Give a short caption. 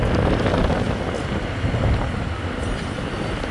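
Busy city street traffic: a steady mix of running vehicle engines and road noise, with a faint held engine hum at times.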